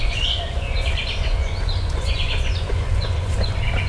Moorlinse, Buch, Berlin - spring evening ambience /w S-Bahn
Moorlinse pond, late spring evening ambience, S-Bahn trains passing by very near
(Sony PCM D50, DPA4060)
Berlin, Germany, June 2020